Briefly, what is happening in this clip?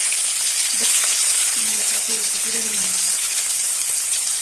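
Marinated pangas fish pieces frying in hot soybean oil in a karahi: a steady sizzle as the pieces are laid into the oil one after another.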